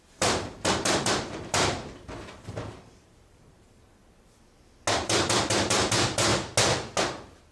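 Loud, sharp blows in two quick runs: about half a dozen starting about half a second in, then a few fainter ones, then about ten in rapid succession from about five seconds in.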